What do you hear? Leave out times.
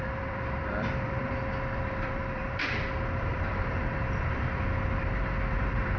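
Light metallic clicks of a wire pad-retaining spring clip and pins being fitted by hand on a Mitsubishi Montero Sport's rear brake caliper.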